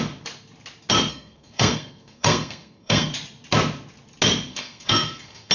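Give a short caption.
Hammer striking a steel chisel to chip a hole through a concrete wall.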